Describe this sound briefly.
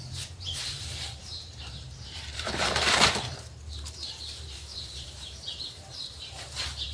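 Kitchen scraps tipped from a plastic bag into the tub of an old washing machine used as a compost bin.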